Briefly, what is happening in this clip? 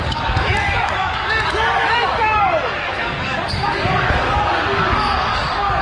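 Dodgeballs being thrown and bouncing on a hardwood gym floor during play, with many short squeaks of sneakers on the court and players shouting, all echoing in a large gym.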